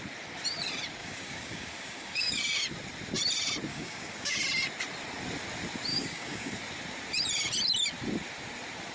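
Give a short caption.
Gulls calling overhead in repeated bursts of sharp, high cries, with a few quieter stretches between the bursts.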